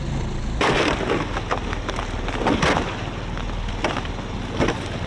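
Boat hull crunching and cracking through thin river ice, with sharp cracks about a second in, near three seconds and near the end, over the steady low hum of the boat's motor.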